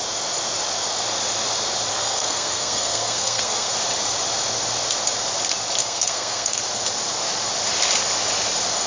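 Steady high hiss of outdoor ambience, with scattered light clicks and rustles, busiest from about halfway on and near the end, as a camouflage hammock's strap and fabric are handled and adjusted at the tree.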